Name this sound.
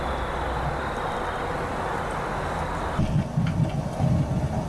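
campfire, percolator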